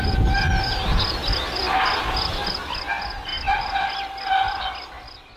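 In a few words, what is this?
wind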